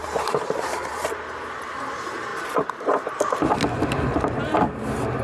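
Handling noise of a phone being fitted into place in a car: a scatter of clicks, knocks and rubbing on the microphone, thickest in the second half. A low steady rumble comes in about three and a half seconds in.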